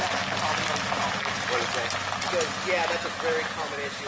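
Ford F-250 Super Duty diesel pickup driving away, its engine hum fading steadily, with faint voices in the background.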